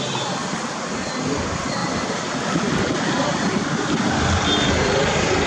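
Steady city street noise: a continuous mix of traffic and general hubbub with no single clear source.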